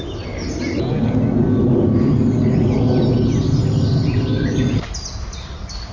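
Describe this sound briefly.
Small birds chirping and twittering over a low outdoor background murmur.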